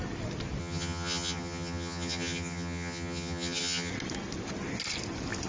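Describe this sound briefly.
Scattered small clicks and clinks at irregular intervals, the sound of a cast net's weights knocking together as the net is handled and sorted by hand.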